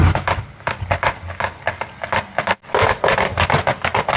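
Wire whisk stirring cake batter in a plastic bowl: faint, quick, irregular clicks and scrapes of the wires against the bowl, several a second, with a brief pause near the middle.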